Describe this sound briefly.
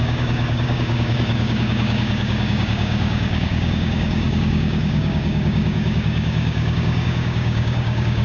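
Suzuki Bandit 1200's air/oil-cooled inline-four engine idling.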